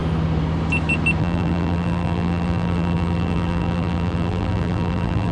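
A vehicle engine running steadily with a low hum, and three quick high beeps about half a second in.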